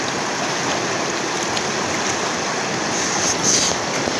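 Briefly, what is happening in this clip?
Silty river rushing steadily past the bank, with a few brief louder noises along the way.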